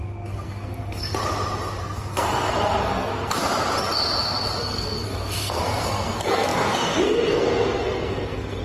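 Badminton play echoing in a large hall: racket strikes on the shuttlecock and rubber shoe soles squeaking on the court floor, with short high squeaks about three and a half seconds in and near the end.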